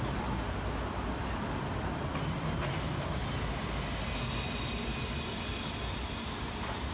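Luas light-rail tram moving slowly past at close range, with the rumble of its wheels on the rails. A faint high whine joins about four and a half seconds in.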